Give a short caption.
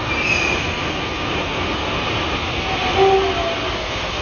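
A TRA EMU900 electric multiple unit pulls into the station and slows to a stop alongside the platform, its running gear rumbling. A steady high-pitched squeal runs through most of the arrival, with scattered clunks from the wheels.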